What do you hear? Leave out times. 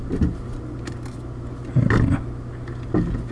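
Scattered small clicks and scrapes of wires being fed into a screw terminal block on a circuit board and a small screwdriver working the terminal screws, over a faint steady low hum.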